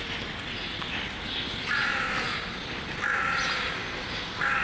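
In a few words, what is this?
bird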